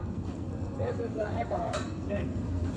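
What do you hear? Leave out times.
Fried rice sizzling on a hibachi flat-top griddle.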